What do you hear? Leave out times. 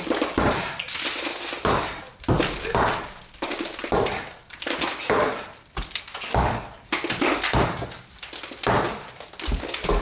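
Concrete from a saw-cut foundation opening being knocked loose and pulled out by hand.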